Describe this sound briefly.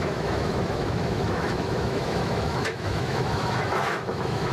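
Steam locomotive B3 No.130 running under way, heard loud from inside its cab: a steady, dense rumble and rush of the moving engine, with a few short knocks while the fireman works the firebox with the shovel.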